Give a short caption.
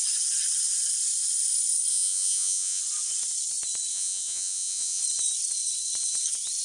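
Handheld electric drill spinning a wire wheel brush against rusty sheet steel, scrubbing off rust and old grime: a steady high hiss.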